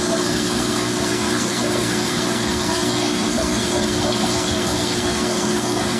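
Aquarium filter running: a steady wash of moving water with a low, even motor hum underneath.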